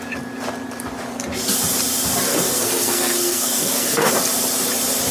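A steady hiss comes in about two seconds in and holds, with one short sharp click or smack about four seconds in.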